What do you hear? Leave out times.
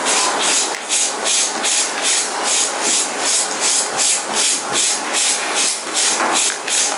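Scrubbing at the collar of a stained shirt to get the stain out.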